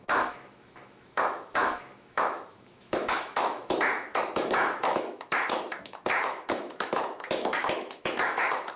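Hand clapping that builds: a few slow single claps spaced out, then from about three seconds in several people join and the claps come fast and overlapping.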